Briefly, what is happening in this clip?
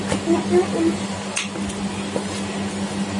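Steady low electrical hum in a small room.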